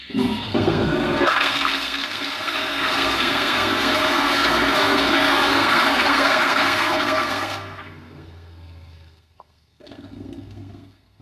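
Vintage 1970s Kohler floor-mount toilet flushing through its flushometer valve: a loud rush of water starts about half a second in, lasts about seven seconds and cuts off fairly sharply. A few fainter splashes and gurgles follow near the end.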